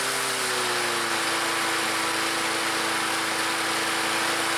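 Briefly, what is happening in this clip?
A gas push mower's engine starts readily, speeds up to a steady run and winds down as it is shut off.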